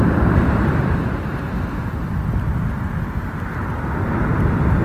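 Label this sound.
surf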